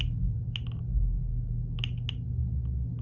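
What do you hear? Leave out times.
Clicks of the navigation control on a USM Go+ ultrasonic flaw detector as it is pressed step by step to adjust the sound-velocity setting: a couple of dozen short, sharp clicks in irregular little clusters.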